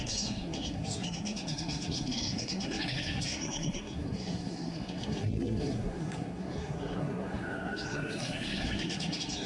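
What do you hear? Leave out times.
Songbirds chirping and calling repeatedly in the background, with an occasional short whistled note. A few brief low thumps stand out as the loudest sounds.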